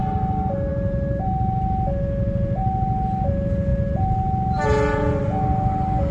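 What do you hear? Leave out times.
Level-crossing warning alarm sounding a steady two-tone high-low chime, over the low rumble of a KAI CC 206 diesel-electric locomotive approaching and passing with a cement freight train.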